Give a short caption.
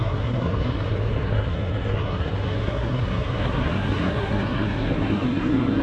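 Diesel pickup truck engine idling steadily, close by.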